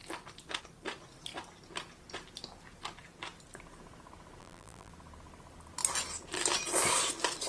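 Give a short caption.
Close-miked chewing of marinated jellyfish, which is crunchy.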